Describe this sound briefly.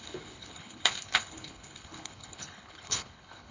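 Gram-flour-battered Malabar spinach leaves frying in oil in a shallow iron pan, a steady sizzle that swells several times as fresh battered leaves go in. Scattered sharp clicks sound over it.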